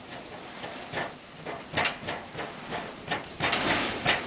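Irregular knocks and rattles of house siding torn loose by hurricane wind, banging against the house, with a denser clatter about three and a half seconds in.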